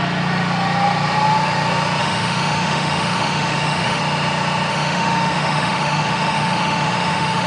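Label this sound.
power tool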